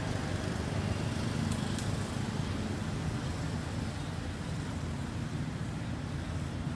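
Steady low background rumble, with two faint clicks about one and a half seconds in.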